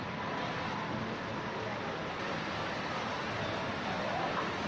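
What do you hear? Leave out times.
Steady rush of water from a log flume ride and its waterfall.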